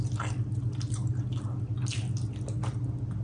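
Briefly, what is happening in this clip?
Close-miked eating sounds of rice and curry eaten by hand: wet squishes as fingers mix and scoop the rice in gravy, and smacking and chewing as a handful goes into the mouth. The sounds come as irregular short, sharp smacks over a steady low hum.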